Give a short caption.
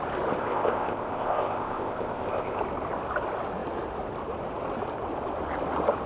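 Water rippling: a continuous wash of many small splashes that swells and eases a little in level.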